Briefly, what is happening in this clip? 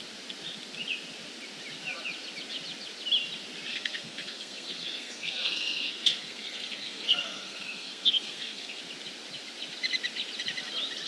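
Several songbirds singing and calling, many short chirps and trills overlapping throughout, over a faint steady background hiss.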